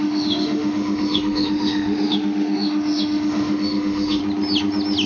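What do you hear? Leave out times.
Baby chicks peeping continuously.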